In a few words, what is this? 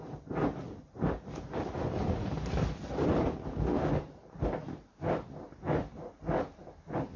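inflatable toy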